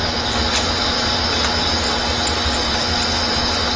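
Electric fan running: a steady hum and hiss with a low drone, and a couple of faint clicks.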